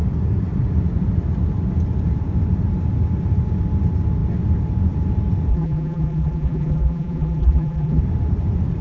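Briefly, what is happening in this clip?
Cabin noise of a Boeing 787-9 airliner descending: a steady low rumble of engines and airflow with a faint steady whine.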